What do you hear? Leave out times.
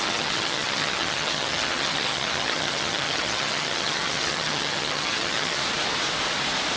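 Heavy rain falling steadily onto leaves: a dense, even hiss with occasional sharper drop hits.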